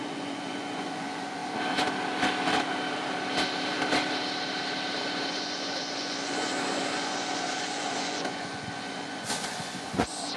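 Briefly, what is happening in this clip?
Fire engines running steadily at the scene, a constant engine hum with a fixed pitch. Scattered knocks and rubs of handling noise come from a hand over the phone's microphone.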